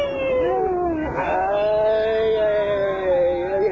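A person's long, drawn-out wailing cry with a sliding pitch: a shorter falling wail, then one long held call from about one and a half seconds in.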